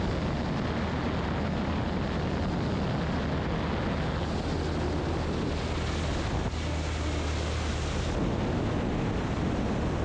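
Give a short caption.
Motorboat's outboard engine running steadily under the hull's water noise, with wind rushing on the microphone.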